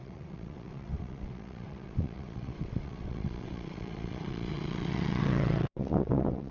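Motorbike engine and tyre noise on a road, a steady hum that grows louder as the bike comes closer, then cuts off suddenly. After that, irregular low buffeting of wind on the microphone.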